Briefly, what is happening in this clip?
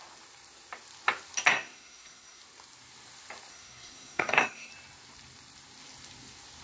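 Sliced onions and garlic sizzling gently in oil in a stainless steel frying pan.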